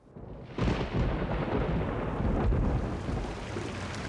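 Thunder rumbling in a rainstorm, breaking in suddenly about a second in and loudest near the middle, over steady falling rain that carries on as the rumble fades.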